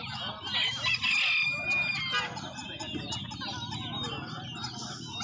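A rooster crows once, starting about a second in, amid the clucking of caged chickens.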